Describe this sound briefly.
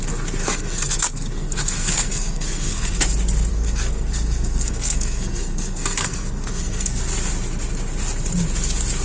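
Black plastic parcel wrapping and clear tape crinkling and tearing as a package is pulled open by hand, with irregular sharp crackles. A low steady hum runs underneath.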